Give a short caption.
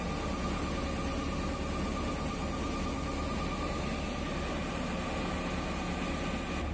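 ShaktiFarm paddy threshing machine running under load off a Sonalika DI 42 RX tractor.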